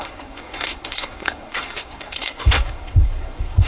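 Crinkling and rustling of a clear plastic soft-bait package as it is handled, then a few dull low thumps near the end.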